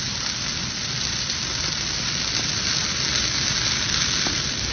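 Large bonfire of dry Christmas trees burning fiercely: a steady, crackling hiss of flames.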